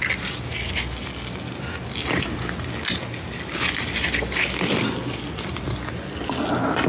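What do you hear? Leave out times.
Hands working the tough skin off a raw geoduck clam's siphon, close-miked: irregular wet crackles and clicks.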